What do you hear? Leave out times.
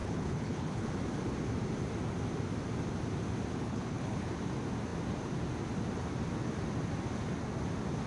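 Steady rushing of water, an even, unbroken noise that does not rise or fall.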